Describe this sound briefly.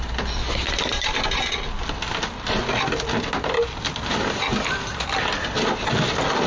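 Rusty steel sill edge and old seam sealer crackling and crunching as gloved fingers pick and break flakes away: a dense, irregular run of small cracks and scrapes. The seam sealer is brittle and basically rotten.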